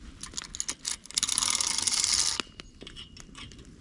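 Campfire crackling with scattered pops. A louder rasping, rattling noise lasts just over a second, starting about one and a half seconds in.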